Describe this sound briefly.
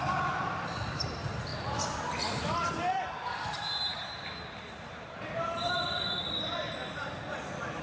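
Indoor volleyball play in a large, echoing hall: the ball being struck and bouncing at intervals, short shoe squeaks on the court, and players' voices calling out across the rallies.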